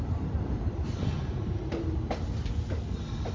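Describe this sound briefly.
R46 subway train pulling into the station and slowing to a stop.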